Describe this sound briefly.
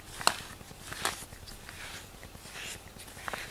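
Rubber grooming brush stroking through a cat's fur.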